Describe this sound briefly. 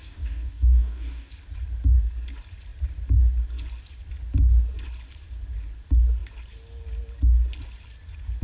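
Canoe-style paddling.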